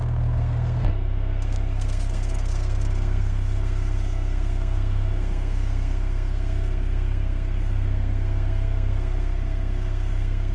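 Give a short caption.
An engine running steadily at a constant speed.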